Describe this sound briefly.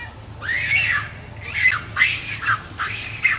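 Macaque screaming.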